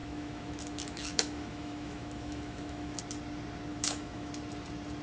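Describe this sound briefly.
Plastic shrink-wrap on a DVD case being picked at and peeled: a handful of sharp crackles and clicks.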